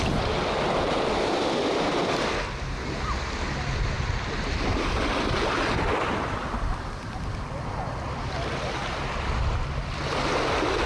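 Small waves breaking and washing up on a sandy beach, the surf swelling three times, a few seconds apart.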